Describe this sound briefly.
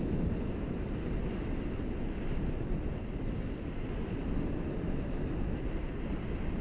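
Steady wind noise from the airflow of a paraglider in flight buffeting the action camera's microphone: a low rumble that swells and eases in gusts.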